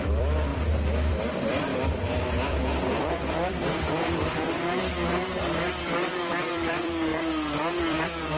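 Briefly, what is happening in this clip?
Several Yamaha RX King 135 cc two-stroke motorcycle engines being revved hard over and over, the pitch swooping up and down.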